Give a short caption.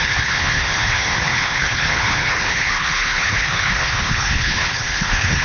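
A Bosch power drill spins a 100 mm diamond-segmented cup grinding wheel against a brick-and-concrete wall, giving a steady, loud grinding noise.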